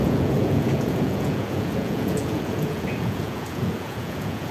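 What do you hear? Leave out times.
Rain falling steadily through a thunderstorm.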